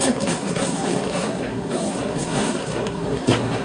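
Small handling sounds of paint supplies being worked at a table over a steady background hiss, with one sharp knock about three and a half seconds in.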